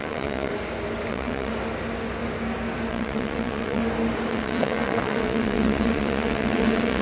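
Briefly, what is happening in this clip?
Diesel engine of an intercity coach running as the coach drives slowly across the terminal yard and pulls up close.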